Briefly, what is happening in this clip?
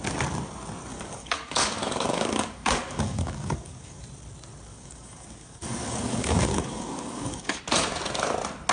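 Skateboard wheels rolling on concrete with a low rumble, broken by many sharp wooden clacks of the board's tail popping and the board landing.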